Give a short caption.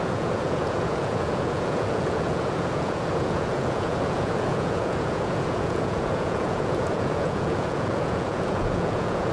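Small waterfall cascading over rocks into a pool: a steady, unbroken rush of falling water.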